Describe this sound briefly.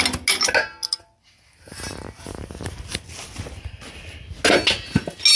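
Steel wrench and cultivator hardware clinking and knocking off and on as disc hillers are unbolted from a tractor cultivator's shanks.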